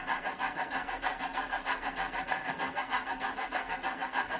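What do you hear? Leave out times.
Model steam locomotive sound through a small onboard speaker.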